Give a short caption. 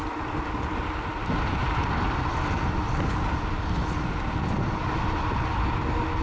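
A road vehicle driving along.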